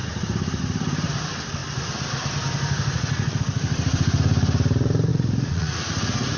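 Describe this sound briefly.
Small motor scooter engines running at low speed.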